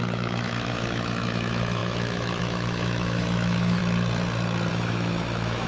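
Diesel engines of a Farmtrac 60 and a John Deere tractor running hard at a steady pitch, under heavy load as the two tractors, chained back to back, pull against each other.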